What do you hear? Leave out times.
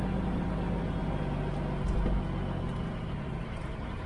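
Semi truck's diesel engine idling steadily.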